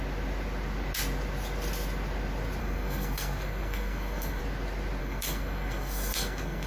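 Sharp plastic clicks from the Zomei Q111 tripod's flip-lock leg clamps as the leg sections are opened and extended. There are about four clicks spread over several seconds, the first and last the loudest, over a steady low hum.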